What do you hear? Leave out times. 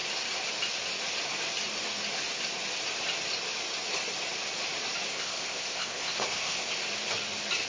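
Circular sock-knitting machines running: a steady, dense hiss-like clatter of the needles.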